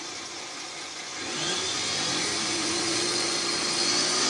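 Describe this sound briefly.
Ryobi 40V electric motor in a converted Yamaha QT50 moped, driving the raised wheel as the throttle is opened.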